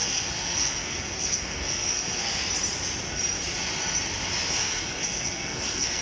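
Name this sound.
machinery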